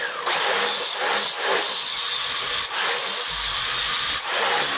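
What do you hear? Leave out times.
Handheld angle grinder cutting through a steel chassis frame rail.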